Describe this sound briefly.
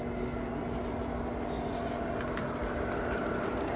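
Diesel engine sound from the onboard sound system of an MTH Gauge One SD70ACE model locomotive: a steady drone that grows louder as the model approaches, with light clicking over it.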